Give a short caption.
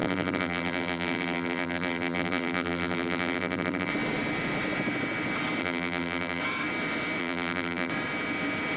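Helicopter cabin noise in level flight: steady engine and rotor noise with several steady high whining tones.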